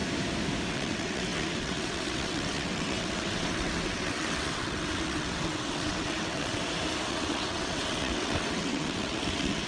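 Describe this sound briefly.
Boeing 777-300 jet engines running at taxi power as the airliner taxis in.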